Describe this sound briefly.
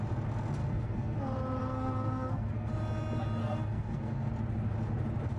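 Class 55 Deltic diesel locomotive's Napier Deltic two-stroke engines running steadily under way, heard from inside the cab as a loud, even drone with a strong low hum.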